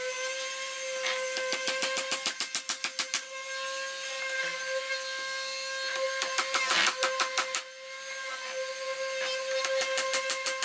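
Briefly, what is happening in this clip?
Electric woodworking power tool motor running at a steady whine.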